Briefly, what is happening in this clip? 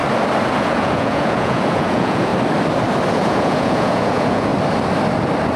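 Lake Superior surf: choppy waves breaking into foam and washing over flat bedrock shoreline in a continuous rushing noise, with wind buffeting the microphone.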